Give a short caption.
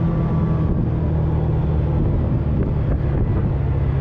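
ATV engine running while riding along a street.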